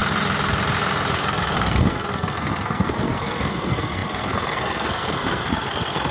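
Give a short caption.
John Deere 5405 CRDi tractor's three-cylinder diesel engine running steadily while the tractor climbs a dirt mound.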